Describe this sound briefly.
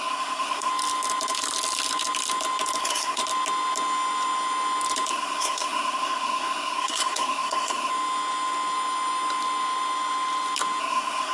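Computer keyboard being typed on.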